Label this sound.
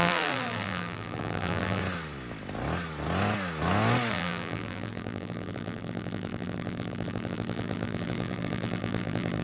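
hedge trimmer engine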